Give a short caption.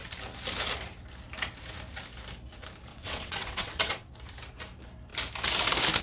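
Parchment paper rustling and crinkling as it is pulled from the press and opened around the pressed rosin puck.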